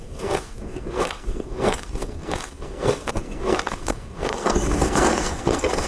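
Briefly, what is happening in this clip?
Matcha-coated shaved ice being bitten and chewed close to the microphone: dense, irregular crunching and crackling of ice.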